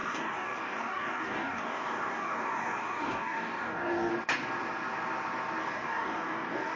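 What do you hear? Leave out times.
Electric motor and hydraulic pump of a scrap-metal baling press running steadily with a humming whine while the press works old corrugated tin sheets.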